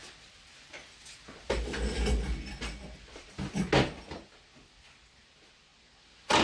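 Handling noises from work with plaster molds: a brief scraping rub about two seconds in, then two sharp knocks of hard pieces set down, the second the loudest, near the end.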